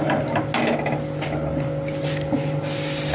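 Mustard oil being poured from a bottle into a wok, with a few soft knocks and rubs from handling the bottle and pan. A steady hiss starts about three seconds in, over a low steady hum.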